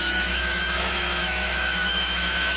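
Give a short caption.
Cordless circular saw cutting along a wooden counter top with a steady whine.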